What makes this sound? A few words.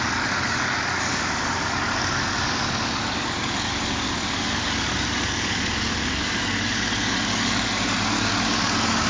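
paving machine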